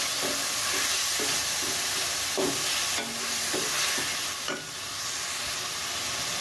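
Onions, green chilli paste and freshly added chopped tomatoes sizzling in hot ghee in a metal pot, with a wooden spatula scraping and knocking against the pot as they are stirred. The stirring stops about five seconds in, leaving a steady sizzle.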